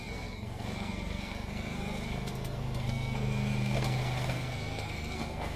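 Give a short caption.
Footsteps and leaves rustling as someone pushes through dense undergrowth.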